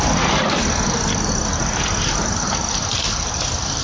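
A steady high-pitched chorus of crickets, with a brief louder sound about half a second in.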